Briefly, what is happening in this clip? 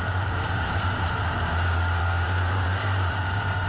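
Open-wheel dirt-track race car's engine running hard at high revs under racing, heard from on the car itself.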